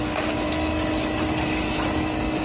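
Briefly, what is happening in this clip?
Desktop printer running as it feeds and prints a sheet of paper: a steady whirring hum broken by a few sharp clicks.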